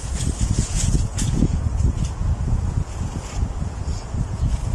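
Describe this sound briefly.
Slabs of dry tree bark being handled and laid down on a bed of dry leaves: scattered scrapes, rustles and light knocks.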